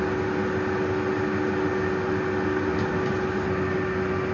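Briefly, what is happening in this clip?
Bauer B12 35 mm cinema projector running: a steady mechanical hum with a constant tone from its motor and film-transport mechanism.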